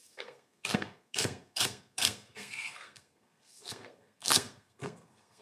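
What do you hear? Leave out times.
Kitchen knife chopping celery on a wooden cutting board.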